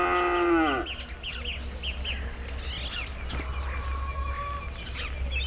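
A cow lows once, a call of about a second whose pitch drops at the end. Birds chirp for the rest of the time over a low steady rumble.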